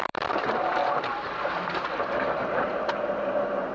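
Car collision: a loud crash of crumpling metal and plastic at the start, then steady engine and tyre noise of a car driving on a wet road.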